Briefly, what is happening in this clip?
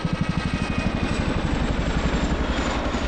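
RAF Boeing CH-47 Chinook, a twin-rotor tandem helicopter, flying past: its rotors beat in a rapid, even chop.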